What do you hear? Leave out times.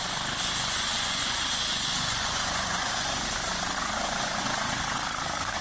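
Eurocopter EC135 twin-turbine helicopter spooling up for takeoff.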